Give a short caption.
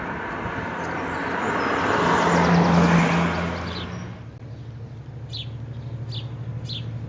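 A train running away from the microphone.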